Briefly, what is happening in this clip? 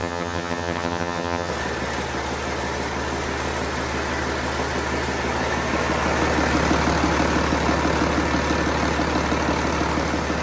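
1994 International DT466 turbocharged six-cylinder diesel with a mechanical injection pump, running steadily during a test run on an engine stand.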